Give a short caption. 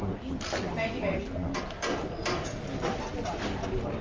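Indistinct chatter of several voices in a room.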